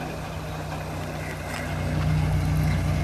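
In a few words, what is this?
SUV engine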